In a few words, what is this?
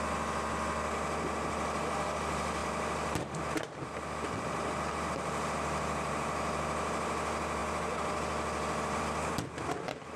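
fireworks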